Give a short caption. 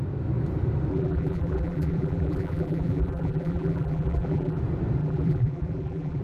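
Steady low rumble of a car's tyres and engine heard from inside the cabin while cruising on an expressway, with a few light thumps along the way.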